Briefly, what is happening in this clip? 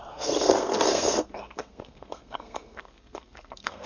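A person slurping and chewing noodles close to the microphone.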